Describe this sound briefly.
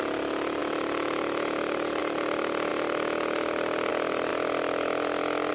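Racing kart engine under hard throttle, heard from the kart itself.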